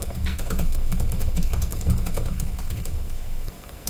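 Typing on a computer keyboard: a fast, even run of keystrokes, about six a second, stopping shortly before the end, over a faint low hum.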